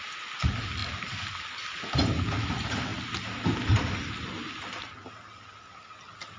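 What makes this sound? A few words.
rain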